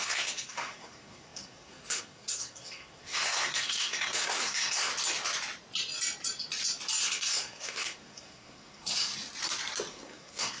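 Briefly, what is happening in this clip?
Measuring spoons clinking and scraping as baking powder is scooped out and tipped into a bowl of flour: a run of light clicks and clinks with longer stretches of scraping.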